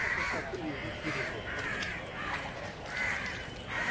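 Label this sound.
crow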